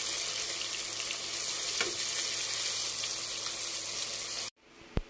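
Flour-coated chicken pieces deep-frying in hot oil: a steady bubbling sizzle with small crackles. It cuts off abruptly near the end, followed by a single sharp click.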